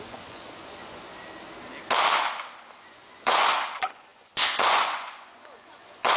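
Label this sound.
pistol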